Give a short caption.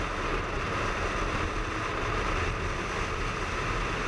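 Triumph Speed Triple's three-cylinder engine running steadily while riding, under a steady rushing noise.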